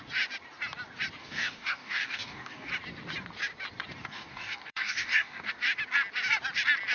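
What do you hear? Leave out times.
A flock of barnacle geese calling continuously, many short honks overlapping into a steady chorus.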